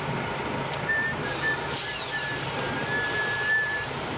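Cordless drill driving the screws of a zinc shaft anode collar on a boat's propeller shaft, whirring in short runs of a high whine, over a steady rushing background noise.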